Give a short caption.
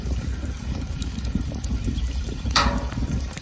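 Wood campfire crackling.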